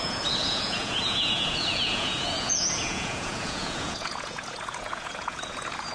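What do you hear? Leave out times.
Birds chirping over a steady background rush of noise.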